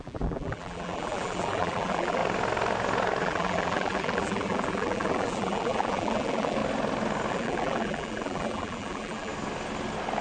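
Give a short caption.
Helicopter running steadily, a loud even rush of engine and rotor noise.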